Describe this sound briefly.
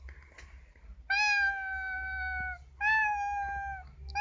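Female orange tabby cat meowing over and over.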